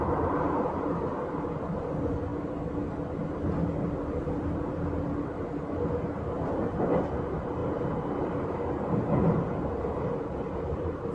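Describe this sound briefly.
Izukyu 8000 series electric train running, heard from inside the car: a steady rumble of wheels on rail with motor and gear hum.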